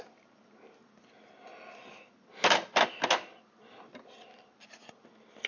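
Hard plastic graded-card cases (PSA slabs) being handled and knocking together: three or four sharp clacks close together about two and a half seconds in, with faint rustling and small clicks of handling around them.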